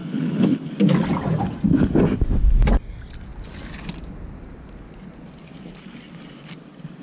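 Loud rustling and knocking of hands and fishing gear right at the microphone, with a deep rumble, cutting off suddenly about two and a half seconds in; then much quieter, with faint splashes of a hooked fish at the surface beside the boat.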